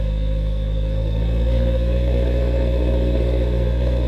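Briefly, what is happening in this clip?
2005 Honda S2000's four-cylinder engine cold-started through an Invidia Q300 dual exhaust with a 70 mm Berk test pipe.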